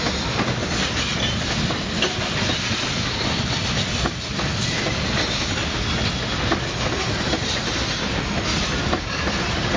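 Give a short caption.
Loaded freight train of covered hopper cars rolling past at speed: a steady loud rumble of steel wheels on rail, with clacking over rail joints and short intermittent wheel squeals.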